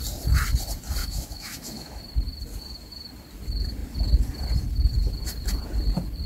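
A cricket chirping steadily in a fast, pulsing high trill, over a faint low rustle and rumble.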